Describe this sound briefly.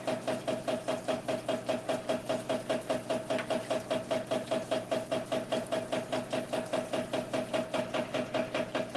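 Shaking concentrating table (wave table) running, its drive giving a rapid, even knocking over a steady motor hum.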